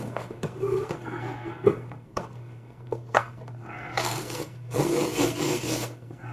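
Paper rustling and sliding as a large paper knitting pattern is handled and its sheets pulled apart, with scattered light clicks and knocks; the longest rustle comes about four seconds in and lasts nearly two seconds. A steady low hum runs underneath.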